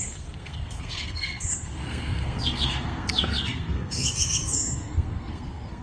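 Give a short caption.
Small songbirds chirping and singing in the trees, many quick high notes and short trills overlapping and repeating.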